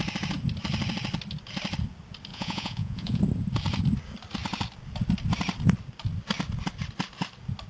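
Airsoft rifles firing full-auto in many short, rapid bursts of clicking shots, one burst after another.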